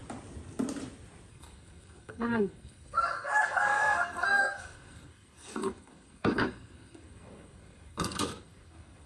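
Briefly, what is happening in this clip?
Sharp clinks and knocks of metal tongs against a steel wok and lid.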